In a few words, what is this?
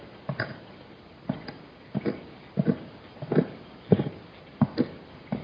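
footsteps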